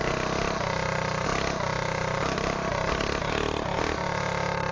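Mini bike's small single-cylinder engine running under way, its note dipping and rising a few times as the throttle changes.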